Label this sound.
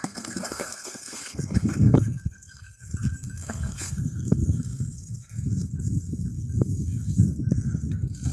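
watering can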